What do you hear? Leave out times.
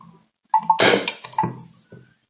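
Battery spot welder firing a weld pulse through copper electrodes onto a 0.2 mm strip on a battery cell.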